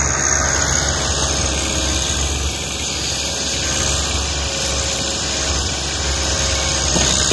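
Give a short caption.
John Deere 1026R compact tractor's three-cylinder diesel running steadily with a low hum while it moves snow with its front loader.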